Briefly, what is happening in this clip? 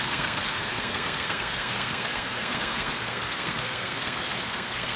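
O scale model trains running on a three-rail layout: a steady hiss and rattle of metal wheels on track over a low motor hum.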